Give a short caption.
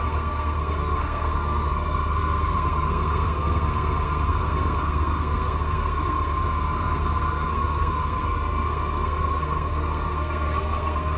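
John Deere 1025R compact tractor's three-cylinder diesel running steadily under load while driving its 54-inch front snow blower through heavy wet snow. A steady high whine sits over the engine's low hum.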